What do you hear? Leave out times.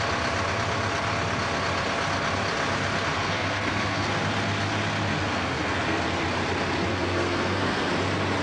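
Heavy diesel construction equipment running.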